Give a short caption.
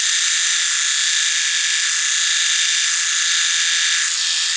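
Small electric nose, ear and eyebrow grooming trimmer running without a break with a high-pitched whir, used to clean up eyebrow hairs; it sounds intense.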